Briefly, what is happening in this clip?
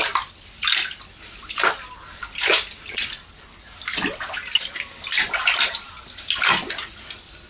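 Bathwater splashing and sloshing as a toddler stomps on soaked laundry in a bathtub.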